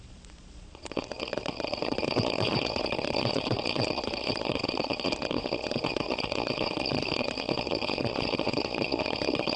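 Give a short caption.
Underwater recording of thousands of snapping shrimp snapping their claws, some close and some far: a dense, continuous crackle of clicks.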